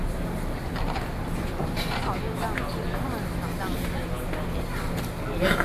Taipei Main Station - Ticket office
Waiting in front of the Ticket office, Sony PCM D50 + Soundman OKM II
26 July 2013, ~14:00